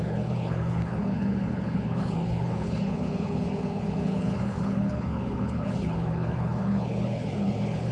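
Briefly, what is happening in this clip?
Portable band sawmill's engine running steadily between cuts.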